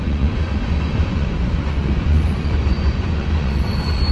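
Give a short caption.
Long freight train of covered hopper cars rolling past with a steady rumble of wheels on rail.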